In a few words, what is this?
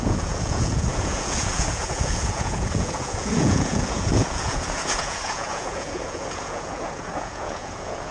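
wind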